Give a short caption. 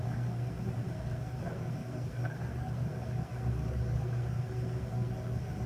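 Steady low background hum, with a few faint ticks scattered through it.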